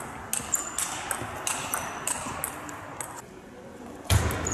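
Table tennis balls clicking off bats and the table during a rally, a quick irregular run of sharp ticks and short pings. A heavier thud comes about four seconds in.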